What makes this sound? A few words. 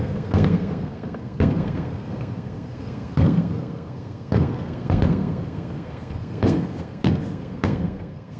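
fireworks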